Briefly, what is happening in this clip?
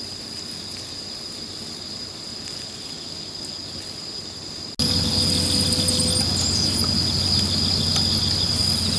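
Night insects trilling in one steady, unbroken high tone over a low background hiss.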